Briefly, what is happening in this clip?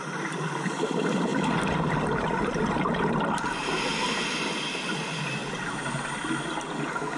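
Scuba diver's exhaled bubbles rushing up from the regulator past an underwater camera housing, two exhalations.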